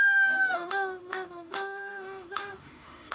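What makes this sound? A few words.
dog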